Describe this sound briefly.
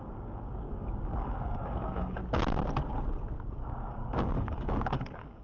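Car driving, heard from inside the cabin on a dashcam: a steady low engine and road rumble.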